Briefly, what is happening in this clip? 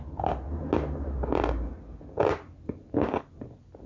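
Close-miked chewing of a lump of white edible chalk: a long run of sharp, crisp crunches.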